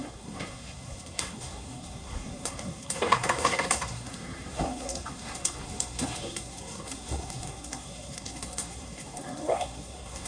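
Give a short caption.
Light kitchen handling sounds: scattered soft clicks and knocks of dishes and utensils on the counter.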